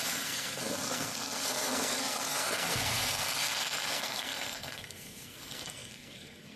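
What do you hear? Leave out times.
Batter poured into a hot pan on a gas stove sizzles loudly at once.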